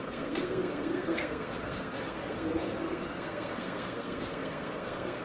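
Paintbrush dabbing and rubbing on paper in short, scratchy strokes. A bird coos low twice, about half a second in and about two and a half seconds in.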